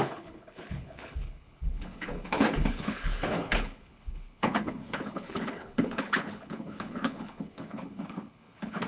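Handling knocks and clicks from the plastic case of an Apple II Plus as its lid is seated, then a computer monitor lifted and set down on top of it, with low handling bumps in the middle.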